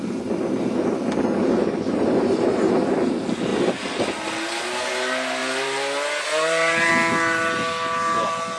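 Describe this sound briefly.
Radio-controlled model biplane's 15 cc O.S. engine running in flight: its pitch climbs as the throttle opens, holds steady.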